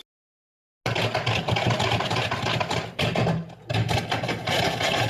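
Hand-cranked food mill turning: its metal blade scrapes and rattles against the perforated plate as it forces cooked vegetables through, a fast run of clicks and scraping. The sound drops out completely for under a second near the start.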